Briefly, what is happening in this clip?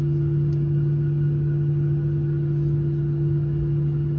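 Boeing 737-800 jet engines running at low taxi thrust, heard inside the cabin.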